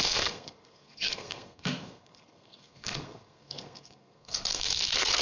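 Foil trading-card pack wrappers being torn open and crinkled: a crackly rip ending just under half a second in and another in the last second or so, with a few soft card-handling sounds in between.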